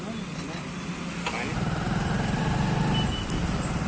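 A motorcycle engine starts about one and a half seconds in and then runs with a steady low beat.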